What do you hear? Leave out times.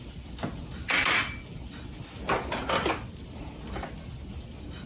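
Scattered light crackling and clicking of crisp baked turon wrappers and parchment paper being handled with a brush, knife and tongs.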